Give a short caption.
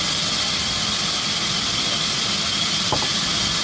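Sawmill machinery running with a steady, loud hiss, with a few faint clicks and knocks.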